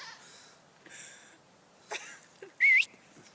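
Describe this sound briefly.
A person whistling to call a puppy back.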